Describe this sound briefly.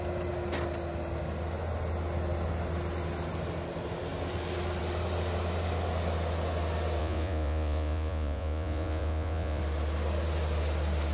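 Caterpillar diesel excavator working, digging and swinging to load a dump truck: a steady diesel drone with a hydraulic whine on top that wavers and dips in pitch now and then. A few faint knocks stand out here and there.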